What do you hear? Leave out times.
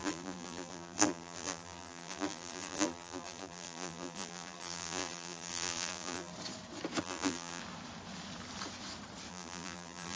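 Irregular plastic clicks and knocks as the air filter housings and the plastic engine cover are handled and pushed back into place on a car engine, with the engine off.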